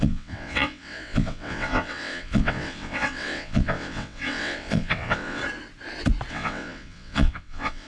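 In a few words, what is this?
digging tool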